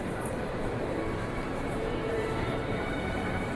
台北世界貿易中心, Xinyi District, Taipei city - In Art Fair
Xinyi District, 台北世界貿易中心展覽大樓(世貿一館)